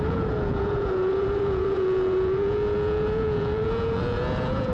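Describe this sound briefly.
Non-wing micro sprint car's 600cc motorcycle engine running hard on a dirt oval.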